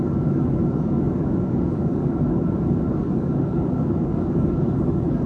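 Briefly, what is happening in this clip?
Steady cabin noise inside a Boeing 737-700 airliner on descent: a deep, even drone of its CFM56 jet engines and the air rushing past the fuselage, with a thin steady whine above it.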